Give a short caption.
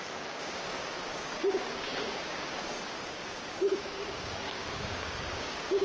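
Rufous motmot giving low, owl-like hoots.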